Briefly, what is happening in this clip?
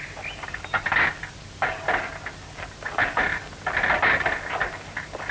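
Chickens clucking in short, irregular calls.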